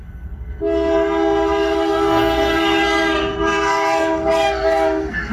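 Air horn of an approaching BNSF freight locomotive sounding one long, steady chord blast for the grade crossing, starting about half a second in and lasting about four and a half seconds. Near the end, the horn stops and the locomotive's rumble and wheel noise take over as it passes close by.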